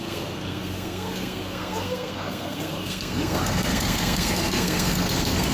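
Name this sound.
fire engine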